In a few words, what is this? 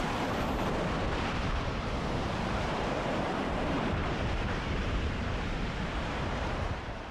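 ocean waves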